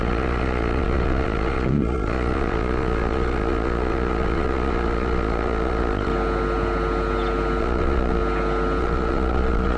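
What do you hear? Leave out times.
Passenger train running away at speed down the track: a steady rumble and rush of the coaches with a constant droning hum.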